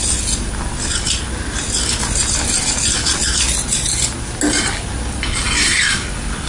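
Metal spoon stirring and scraping a steel pan of thick, reducing milk being cooked down into khoa: faint repeated scrapes, with a sharper knock of the spoon against the pan about four and a half seconds in.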